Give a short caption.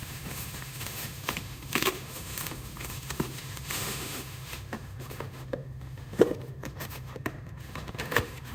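Plastic bubble wrap being pulled off a small parcel by hand.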